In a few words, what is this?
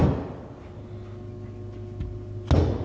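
mallet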